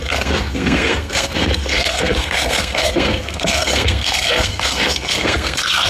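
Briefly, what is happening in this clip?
Soft humidifier-grown freezer frost being scraped and scooped by a plastic-gloved hand: a continuous crunching and crackling made of many fine clicks.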